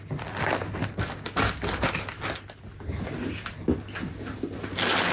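Clothes rustling as they are arranged and pressed down into a packed suitcase, with soft handling noises and a sharp click a little before the end. From about five seconds in the rustling gets louder.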